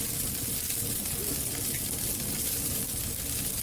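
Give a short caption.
Wood fire crackling in a fireplace: a steady hiss of burning logs with many small, quick pops.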